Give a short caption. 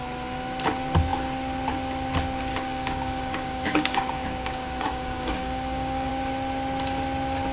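A steady hum with a few irregular sharp clicks over it.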